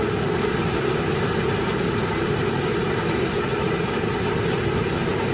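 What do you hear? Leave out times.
Truck-mounted borewell drilling rig's engine running steadily under the mast.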